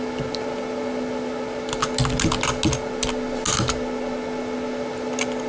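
Typing on a computer keyboard: a quick run of keystrokes about two seconds in, the last one the loudest, then a few single clicks, over a steady low hum.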